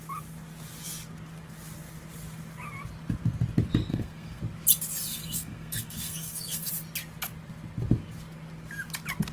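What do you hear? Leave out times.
Pomeranian puppy making short, high whimpering squeaks on and off as it plays, over a steady low hum.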